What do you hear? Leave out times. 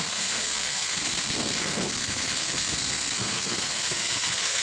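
Dry field stubble burning with a steady crackling hiss.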